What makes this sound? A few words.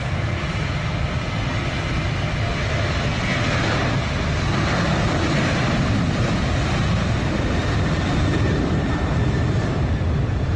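airliner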